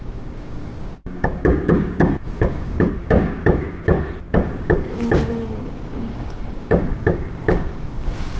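Sharp taps of a hand-held metal object against a hard surface: about a dozen in quick, uneven succession, then a few more scattered later.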